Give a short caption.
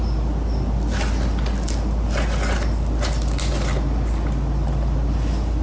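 Slime being squeezed and pulled by hand: faint sticky squishing with a few sharp pops and clicks.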